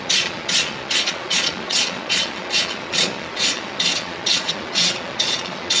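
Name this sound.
ratchet driver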